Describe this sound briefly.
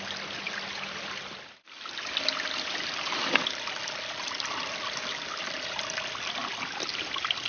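Shallow creek water trickling and flowing steadily over rocks.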